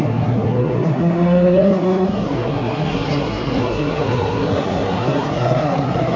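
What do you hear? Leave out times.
City street traffic: a steady wash of passing cars.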